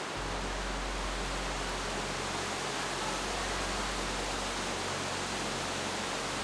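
Loud, steady rush of spring water streaming and falling from the rock ceiling and walls inside a tunnel cave. A little before the end the rush drops slightly and loses its top hiss.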